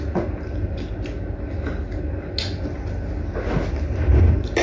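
Eating by hand from a rice-and-meat platter: fingers picking through the food and tearing meat off a bone, heard as scattered small clicks and soft squishy handling sounds, with a louder low thump about four and a half seconds in.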